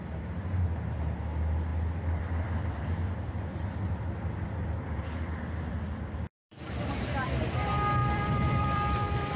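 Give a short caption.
Busy city street traffic.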